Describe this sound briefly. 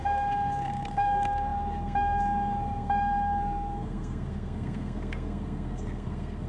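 Car engine idling unevenly, its speed rising and falling, which the owner puts down to a vacuum leak.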